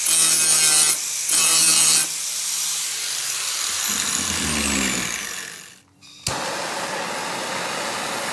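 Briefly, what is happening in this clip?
Angle grinder sharpening an edge on a steel sawblade, repeatedly pressed onto the steel and eased off.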